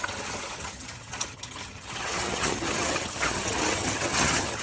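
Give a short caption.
Thin plastic bag crinkling and rustling while a bagful of dry, winged red sanders seed pods is shaken out into a plastic bucket.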